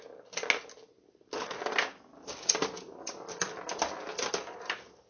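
Tabletop foosball game in play: the plastic players and metal rods clack and rattle against the ball and the table in quick flurries, with several sharp knocks.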